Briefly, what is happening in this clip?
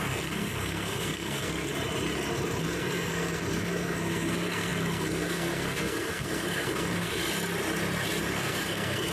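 Weibang petrol lawn scarifier running steadily under load. Its small single-cylinder four-stroke engine drones throughout, with a dense rough clatter from the spinning blades raking through thatch and turf.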